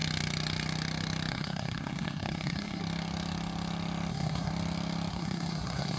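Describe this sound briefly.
Blue 14 hp Ford garden tractor's engine running hard under load as it drags a weight-transfer pulling sled.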